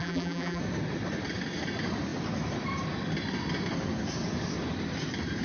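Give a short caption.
Freight cars of a long Norfolk Southern mixed freight (autoracks, tank cars, boxcars) rolling past close by at speed, a steady, loud wheel-on-rail noise that holds unchanged throughout.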